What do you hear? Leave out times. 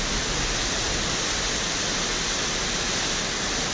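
Waterfall pouring over rock ledges.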